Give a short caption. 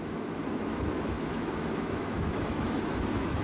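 Steady background machine noise: an even low hum and rumble, as of a room air conditioner or fan running.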